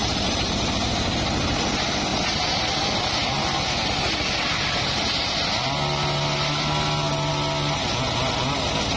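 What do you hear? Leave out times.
Homemade circular sawmill's engine and blade running continuously while logs are fed through, together with a Stihl chainsaw running alongside, at a steady level.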